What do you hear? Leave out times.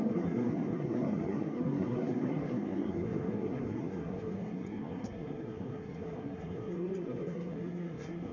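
Airliner jet engines and rushing air heard from inside the cabin during the landing roll on the runway.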